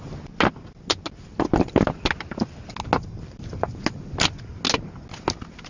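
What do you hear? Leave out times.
Packing supplies being laid out on a desk one by one: irregular taps and knocks as a flat cardboard box, a roll of packing tape and plastic bags are set down, with short rustles of plastic and paper.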